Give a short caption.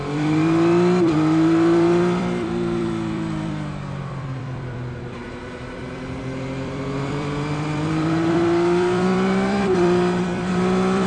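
2021 Yamaha MT-09's 890 cc CP3 three-cylinder engine on the move, its revs climbing and falling over and over as the bike accelerates and slows.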